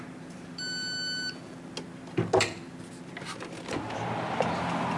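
The kiosk's contactless card reader gives a single steady beep, about two-thirds of a second long, as a phone is tapped on it to pay. A sharp click follows about one and a half seconds in as the fridge door unlocks, then a rising rush of noise as the door is opened.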